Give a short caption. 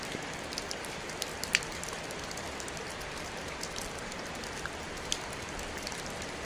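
Water dripping from a rock overhang, scattered drops ticking irregularly over a steady hiss.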